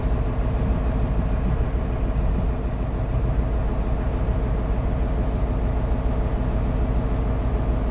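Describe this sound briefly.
A dhoni's engine running steadily with the boat under way, a constant hum of several steady tones over a heavy low rumble, with wind and water noise mixed in.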